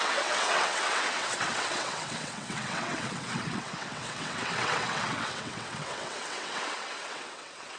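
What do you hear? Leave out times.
Skis sliding and scraping over hard-packed snow, a hiss that swells and fades.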